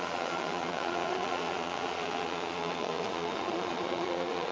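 Kyoto Municipal Subway 10 series car pulling into a station, heard from inside the cabin. The train is slowing to stop, and faint whining tones from its Mitsubishi IGBT-VVVF inverter drive sit over steady running noise.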